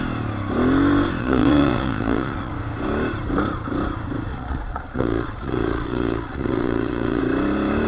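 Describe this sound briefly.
Dirt bike engine revving up and down again and again as it is ridden over rough ground.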